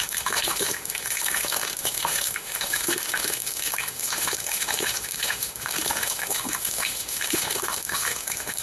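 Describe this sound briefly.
Rainwater running off the eaves and falling in a steady trickling stream into a water-filled pot, splashing continuously and unevenly on the surface.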